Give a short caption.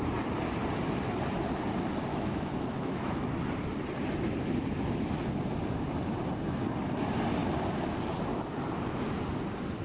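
Ocean surf breaking and washing up onto a sandy beach: a steady, loud roar of waves.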